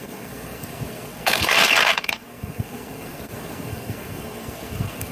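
Small metal parts clattering into a plastic bin, one jangling burst just under a second long about a second in.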